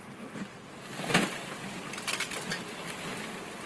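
A swarm of honeybees buzzing, growing louder about a second in as the swarm is disturbed. One sharp knock comes about one and a half seconds in, followed by a few lighter knocks.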